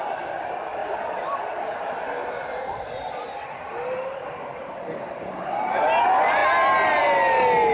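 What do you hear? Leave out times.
Large stadium crowd chattering.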